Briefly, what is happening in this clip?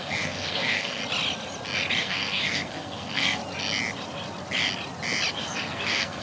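A white-winged tern colony calling.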